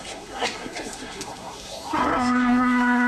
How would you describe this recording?
fleemarket Arkonaplatz, 8.6.2008, 13:30: young man is going to try & buy an old trumpet.